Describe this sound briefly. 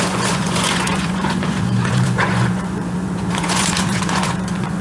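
Plastic packaging crinkling and rustling in irregular bursts as it is handled, over a faint steady low hum.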